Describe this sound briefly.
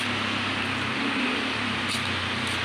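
Steady hiss of outdoor background noise with a low droning hum underneath, and a few faint ticks.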